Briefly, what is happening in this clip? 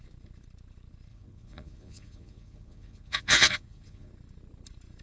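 Mountain bike rolling over a rocky trail.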